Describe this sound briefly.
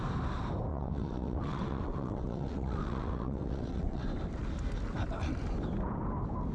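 Mountain bike riding fast down a dry dirt trail: wind buffeting the camera microphone, with tyre noise and the rattle of the bike over the ground.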